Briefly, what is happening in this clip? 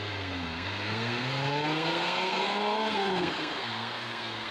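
Sports car engines revving and accelerating away on a wet road, pitch climbing through each gear, with tyre hiss on the wet tarmac.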